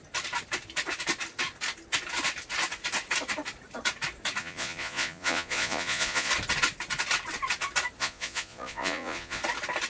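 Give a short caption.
A flock of chickens and Muscovy ducks feeding at a plastic feeder, with many quick, irregular pecking taps and occasional soft clucks.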